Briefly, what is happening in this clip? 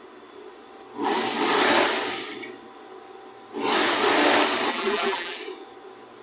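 Industrial straight-stitch sewing machine stitching in short runs.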